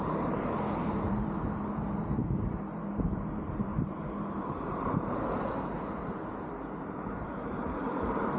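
Street traffic: cars passing one after another, each swelling up and fading away, over a steady low rumble. A low engine hum sits under the first half and fades out about halfway.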